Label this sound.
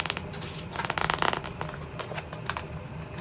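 book pages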